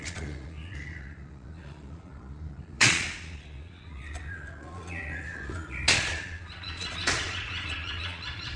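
A poksay Hongkong laughingthrush singing short whistled phrases that slide up and down in pitch. Three sharp noises about 3, 6 and 7 seconds in are the loudest sounds, and a steady low hum runs underneath.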